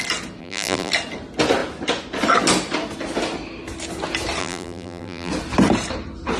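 Crackly rustling of tortilla chips being handled onto a glass plate. About five and a half seconds in come two sharp clacks as the plate is knocked up against a refrigerator's water dispenser.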